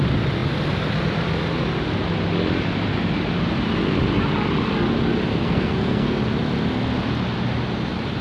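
Road traffic close by: motorcycle and car engines running, a steady engine drone over traffic noise.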